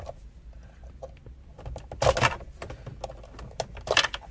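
Plastic wiring connectors being unclipped and pulled from the back of a car heater control panel: a run of light clicks and scratches, with two louder scraping bursts, one about two seconds in and one near the end.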